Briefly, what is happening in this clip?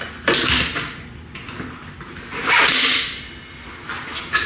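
Clicks, scrapes and knocks of a Rabaconda manual tire changer's bead breaker and duck head being worked against a motorcycle wheel rim and tire.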